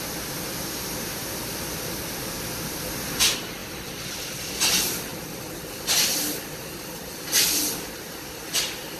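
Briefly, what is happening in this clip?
Mitsubishi CNC laser cutter cutting 1.6 mm sheet metal: a steady machine hum and noise, broken by short hissing bursts from the cutting head at irregular intervals, about fifteen of them, most in the first two-thirds.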